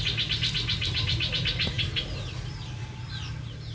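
Small birds calling: a rapid, even high trill for about the first two seconds, then a run of short descending chirps, over a steady low hum.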